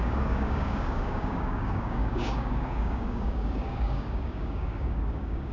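Steady low rumble of city background noise, with one brief click about two and a half seconds in.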